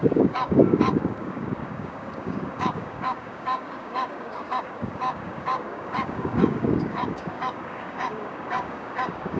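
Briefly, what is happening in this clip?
Egyptian geese calling.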